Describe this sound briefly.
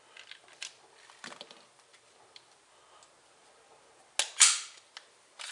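Clear plastic bags crinkling in short bursts as they are handled, with a few light clicks and knocks.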